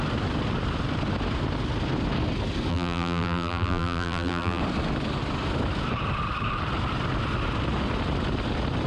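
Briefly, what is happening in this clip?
Rental go-kart engine running hard through a racing lap, heard onboard with wind rushing over the microphone.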